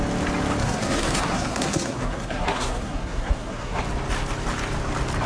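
An engine running steadily, with rattling and crackling over it.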